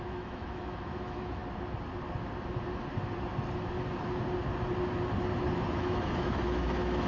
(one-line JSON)
{"title": "Stazione di Chiavari", "description": "an arriving trains futuristic fury...", "latitude": "44.32", "longitude": "9.32", "altitude": "6", "timezone": "Europe/Berlin"}